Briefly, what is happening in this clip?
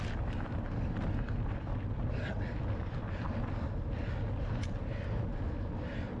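Cross-country mountain bike ridden at speed: wind rumbling on the microphone and tyres rolling over dirt and gravel, with frequent clicks and knocks from the bike rattling over rough ground.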